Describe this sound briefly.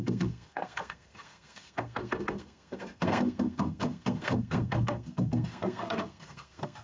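Green bamboo poles knocking and clattering as they are handled and laid side by side on a hard earthen floor.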